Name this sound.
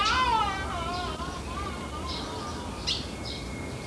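opera singer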